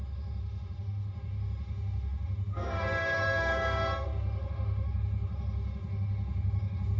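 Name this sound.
diesel locomotive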